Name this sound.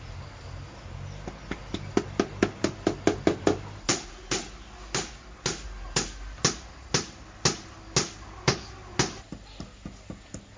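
tile tapping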